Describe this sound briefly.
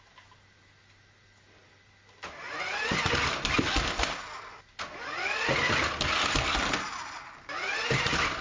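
Battery-powered RC monster truck's electric drive motor and gears whining as it drives. The pitch rises each time it speeds up, with a few knocks from the wheels.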